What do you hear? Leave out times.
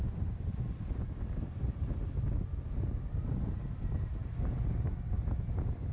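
Wind buffeting the microphone of a camera on a fast-moving boat, a heavy gusting rumble, with water rushing and splashing against the hull.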